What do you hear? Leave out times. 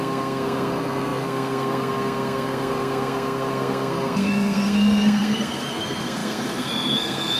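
C-130H Hercules Allison T56 turboprop engine starting.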